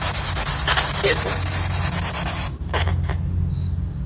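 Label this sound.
rubbing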